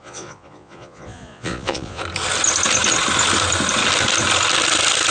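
A few light clicks of handling, then about two seconds in a power drill starts up and runs steadily, boring pocket holes through a Kreg jig into a wooden board.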